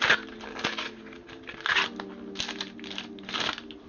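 A box of Polaroid Color SX-70 instant film being opened by hand and the film pack unwrapped, its packaging crinkling in about five short bursts.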